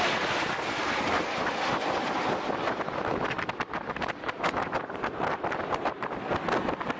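Roar of a formation of Frecce Tricolori Aermacchi MB-339 jets flying past overhead, with wind buffeting the microphone in rapid gusts from about two and a half seconds in.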